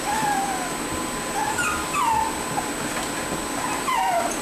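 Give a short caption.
Puppies whimpering and yipping at play.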